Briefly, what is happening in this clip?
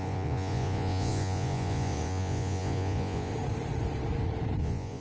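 A steady low rumble with a hiss of background noise.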